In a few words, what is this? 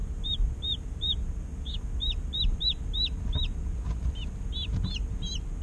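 chick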